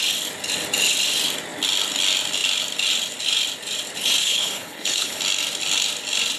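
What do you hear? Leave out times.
Hand-held turning chisel cutting into a block of wood spinning on a wood lathe: a continuous rasping scrape.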